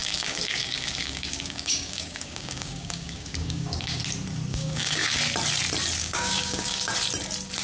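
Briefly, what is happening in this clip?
Whole spices (dried red chillies, cumin seeds, bay leaves) crackling and sizzling in hot oil in a metal kadhai for a tadka, with a spoon stirring and scraping against the pan.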